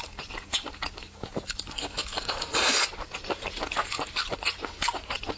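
Close-miked eating of chili-sauced skewered meat: chewing with many quick wet mouth clicks and smacks, and one short loud hiss about two and a half seconds in.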